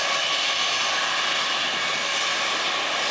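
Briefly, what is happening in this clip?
Airbus A320 jet engines running with a steady, high whine as the airliner taxis slowly along the runway.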